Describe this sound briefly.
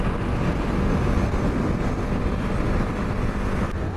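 Motorcycle engine running steadily at road speed, with wind rushing over the microphone.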